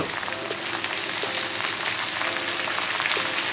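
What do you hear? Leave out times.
Sliced chillies and green tomatoes sizzling in oil in a wok, with a spatula stirring through them.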